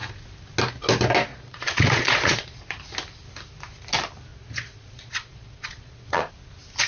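Scissors cutting open plastic packaging, with the plastic crinkling in short bursts, then scattered light clicks and taps of small plastic parts being handled and set down.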